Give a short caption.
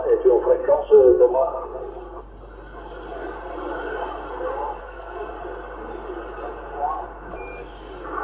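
Received CB radio audio from a Yaesu FT-450 transceiver on the 27 MHz band: faint, hard-to-follow voices of distant stations under steady static hiss. The voices fade in and out.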